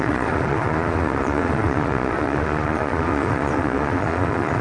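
Engine of a railway crane running steadily, a constant low drone with a steady hum in it.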